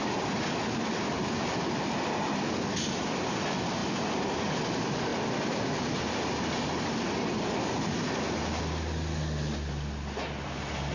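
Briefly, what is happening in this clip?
Express train with LHB coaches running through a station at speed behind an electric locomotive: a loud, steady rush of wheels on rail with a few sharp clicks over the rail joints.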